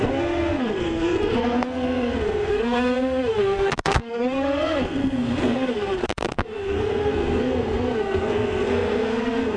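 FPV racing quadcopter's motors and propellers whining, heard from on board, the pitch swooping up and down as the throttle changes. Two very brief cut-outs come about four and six seconds in.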